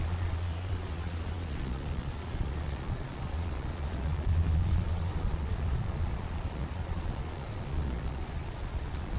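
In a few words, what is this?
cricket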